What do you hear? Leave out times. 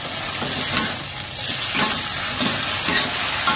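Wontons, bean sprouts and greens sizzling in a hot wok while a metal spatula stir-fries them, clacking and scraping against the pan.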